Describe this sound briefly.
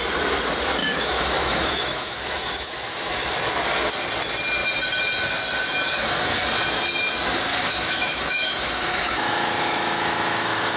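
Workshop machine noise: a motor-driven polishing wheel grinding against metal pressure-cooker parts, with the sound shifting a few times as the work changes.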